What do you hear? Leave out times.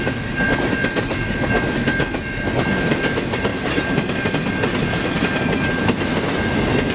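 CN intermodal freight train's double-stack container cars rolling past at speed, wheels clattering over the rails with a steady rumble. A steady high ringing tone sounds over it, the level-crossing bell of the lowered crossing.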